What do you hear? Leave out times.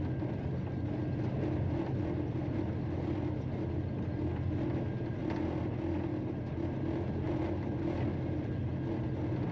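Inside the cab of a ZCUP-30 diesel-electric locomotive running along the line: the diesel engine's steady drone mixed with the rumble of wheels on track, unbroken throughout.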